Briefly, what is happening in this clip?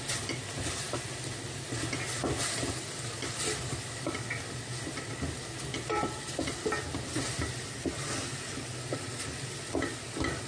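A spoon stirring chopped red onions in a metal pot, with irregular clicks and scrapes against the pot over a steady sizzle. The onions are cooking dry, without oil yet, as the first stage of doro wat.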